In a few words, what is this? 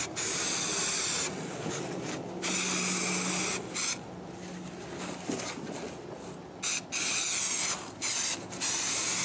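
spray can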